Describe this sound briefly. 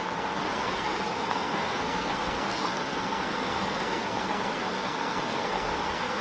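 Mountain stream flowing over low rock ledges and small cascades: a steady rush of water.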